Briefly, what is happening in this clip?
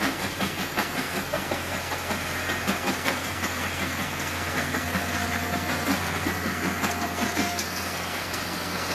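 Old multi-cylinder stationary engine with a big flywheel, running steadily with a strong low hum. Sharp knocks and clatter of stones and a shovel come through now and then.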